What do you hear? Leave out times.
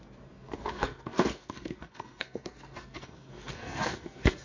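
Foil trading-card packs from a 2020 Panini Playoff football blaster box being torn open and crinkled, with the cardboard box and cards handled, in a run of irregular crackling and ripping sounds.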